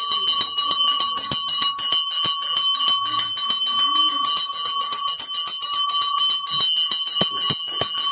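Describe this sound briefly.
Brass hand-held puja bell rung fast and without pause during aarti: a steady, continuous ringing with one main note and a higher one above it.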